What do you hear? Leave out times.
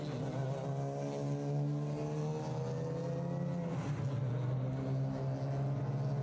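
Race car engine accelerating.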